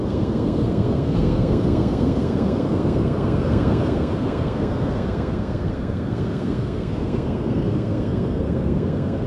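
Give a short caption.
Ocean surf breaking and washing up a sandy beach, a steady rushing that swells and eases, with wind buffeting the microphone.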